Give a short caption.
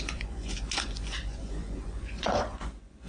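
Hands crinkling and tearing plastic and foil candy wrappers and opening a cardboard chocolate carton: irregular bursts of crackly rustling with short pauses between them.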